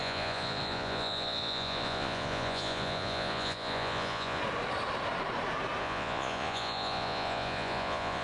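Basketball game sounds: a ball dribbling and sneakers squeaking on the court, over the steady din of a large hall.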